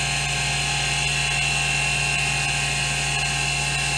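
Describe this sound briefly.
Rodime RO252 10 MB MFM hard drive under a track-to-track seek test: its stepper-driven swing-arm head actuator buzzes steadily as it steps from track to track, over the steady whine of the 3600 rpm spindle.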